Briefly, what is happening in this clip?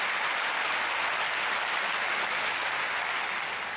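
Audience applauding.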